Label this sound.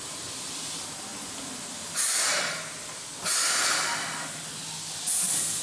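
train air system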